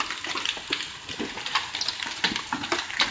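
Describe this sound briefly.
Heavy hailstorm with rain: a steady rush of falling water, thick with the quick ticks and knocks of hailstones hitting tarp-covered vehicles and the ground.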